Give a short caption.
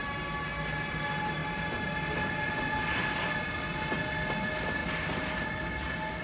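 A train hauled by a Siemens Vectron-family electric locomotive running past, with a steady whine of several tones that drift slowly in pitch over the rolling noise of the train.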